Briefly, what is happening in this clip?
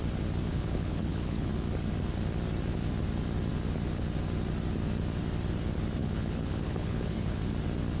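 Steady low rumbling drone with a constant hum and a faint hiss, unchanging throughout.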